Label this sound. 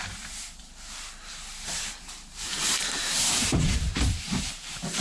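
thumps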